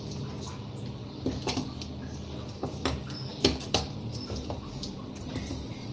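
A metal fork stabbing into raw beef on a ceramic plate, its tines tapping the plate in a few sharp, irregular clicks, the loudest about three and a half seconds in. The fork is pricking holes all over the meat.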